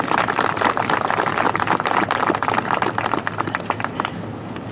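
Crowd applauding, the claps thinning out and dying away about four seconds in.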